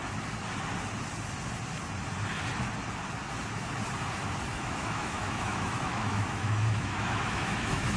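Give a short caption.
Typhoon wind blowing hard with surf breaking against a seawall: a continuous rushing noise that swells several times in gusts.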